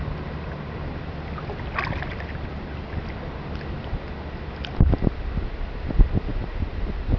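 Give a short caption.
Wind rumbling on the microphone and water lapping against a small boat.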